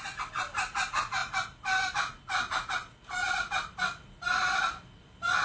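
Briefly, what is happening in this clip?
Male green junglefowl calling.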